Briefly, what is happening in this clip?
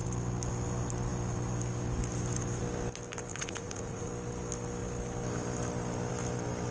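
Steady electric hum of an air pump feeding the air stones in deep-water-culture buckets.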